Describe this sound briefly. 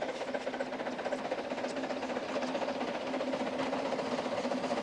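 Narrow-gauge steam train running, with wheel clatter on the rails.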